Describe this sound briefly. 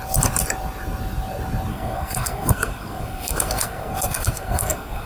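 Computer keyboard being typed on: quick runs of key clicks with short pauses between, fairly faint.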